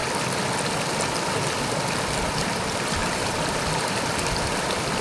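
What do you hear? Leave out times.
River water rushing and splashing over boulders in shallow rapids: a steady, even rush with no let-up.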